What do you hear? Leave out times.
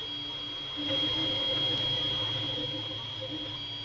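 FDM 3D printer running a print: stepper motors whirring and chattering as the print head makes quick short moves, over a steady high whine. The sound steps louder and softer several times as the moves change.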